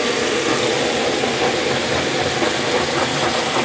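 Handheld gas kitchen torch burning with a steady hissing rush as its flame is played over squid frying in a pan, under the faint sizzle of the oil. The torch is adding heat because the pan is not hot enough.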